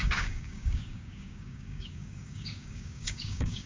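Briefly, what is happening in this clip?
Wind rumbling on the microphone, with birds chirping now and then in the background.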